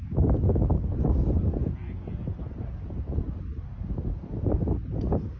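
Indistinct chatter of spectators with wind buffeting the microphone, swelling for a second or so near the start.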